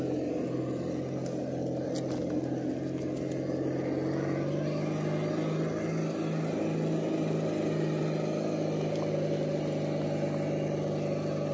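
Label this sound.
engine sound simulator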